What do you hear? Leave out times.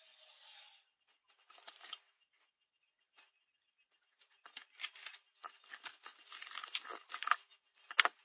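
Small handling noises: soft rustling and scattered light clicks as 5 mm LEDs are picked out of a small clear dish and their legs pushed through the holes of a circuit board.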